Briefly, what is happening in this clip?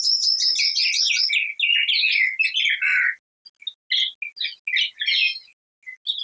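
Small birds chirping and trilling, with several rapid twittering calls overlapping almost without a break.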